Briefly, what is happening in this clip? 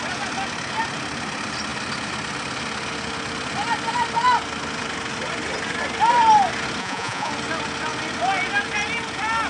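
Diesel engines of two F15 Hydra pick-and-carry hydraulic cranes running steadily under lifting work.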